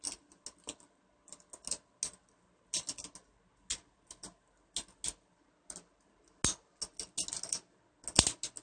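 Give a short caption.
Trainer butterfly knife (balisong) being flipped by hand: a string of sharp, irregular metallic clicks and clacks as the handles swing open and shut against the blade, sometimes in quick clusters.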